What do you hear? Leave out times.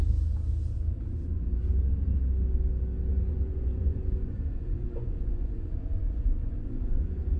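Low rumble of a car's engine and tyres heard from inside the cabin while driving slowly, the engine note rising and falling gently.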